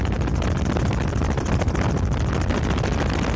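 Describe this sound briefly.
Helicopter in flight, heard from inside the cabin: loud, steady rotor and engine noise.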